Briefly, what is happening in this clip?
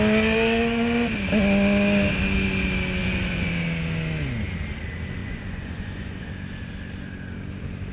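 Sport motorcycle engine accelerating hard.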